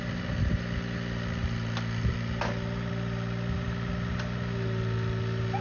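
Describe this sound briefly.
Mini excavator engine running steadily, warmed up with its belt squeal gone now that the thermostat has opened.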